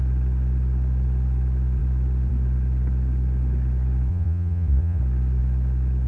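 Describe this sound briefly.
A steady low hum at one unchanging pitch.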